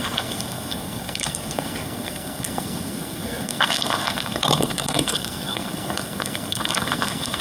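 A cat crunching dry kibble: irregular crunches and clicks, loudest in a quick cluster about halfway through.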